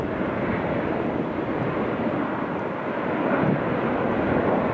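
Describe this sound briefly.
Boeing 737's CFM56 turbofan jet engines running at high power: a loud rumble that swells and eases.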